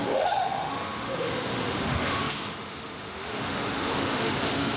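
Motor-driven laboratory test rig running with a steady, loud mechanical noise. A sharp click about half a second in and another about two and a half seconds in, with a brief drop in loudness just after the second.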